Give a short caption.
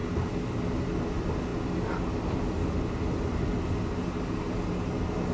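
Inside a tram running along the line.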